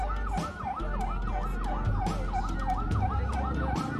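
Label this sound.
siren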